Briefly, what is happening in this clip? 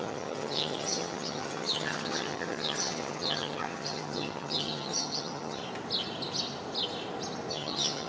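Small songbirds chirping outdoors.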